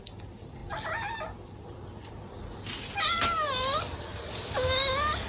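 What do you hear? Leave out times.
Abyssinian cats meowing insistently for a treat.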